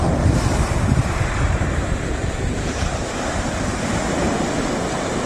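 Small sea waves breaking and washing up and back over a pebble beach in a continuous wash of surf.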